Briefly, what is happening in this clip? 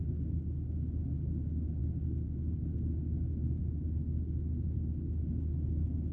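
Steady low roar inside the cabin of a Boeing 737-800 in flight: its CFM56-7B engines and the airflow over the fuselage, heard from a seat over the wing.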